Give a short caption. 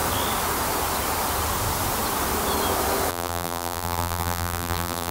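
Outdoor country ambience: small birds chirping now and then over a steady background hiss.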